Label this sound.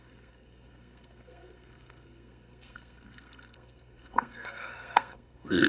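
person drinking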